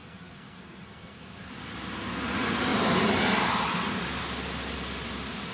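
A vehicle passing by: a rushing sound that swells to a peak about two and a half seconds in, then slowly fades.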